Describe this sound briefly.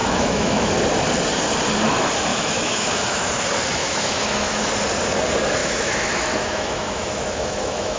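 Battery-powered jet pump of a DIY jet board running at full power: a loud, steady rush of water jet and spray with a faint motor whine.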